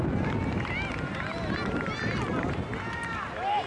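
Scattered, overlapping high-pitched shouts and calls from players and spectators on a soccer field, with no clear words. Wind rumbles on the microphone for about the first second.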